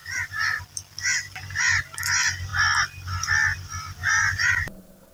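Crows cawing in short, faint calls, about two a second, cutting off suddenly about four and a half seconds in.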